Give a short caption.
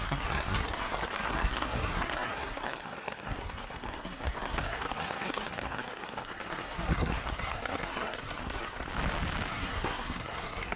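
Steady heavy rain falling, with irregular low rumbles coming and going underneath.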